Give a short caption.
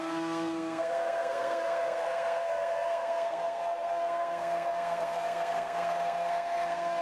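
High-powered countertop blender running, blending cooked chickpeas and ice into hummus.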